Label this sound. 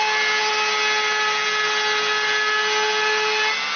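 CNC router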